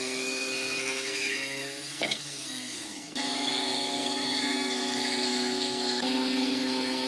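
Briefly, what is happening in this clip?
Corded electric jigsaw cutting a curve through a pine board: a steady motor whine with the blade's rasp, its pitch shifting several times as the load changes.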